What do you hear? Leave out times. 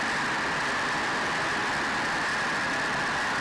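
Steady drone of the B-25 Mitchell's two Wright R-2600 radial engines and propellers, mixed with rushing air, heard from inside the bomber's nose compartment in cruising flight. A steady high tone runs through the roar.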